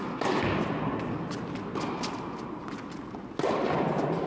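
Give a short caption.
Tennis balls struck by rackets and bouncing on a hard court.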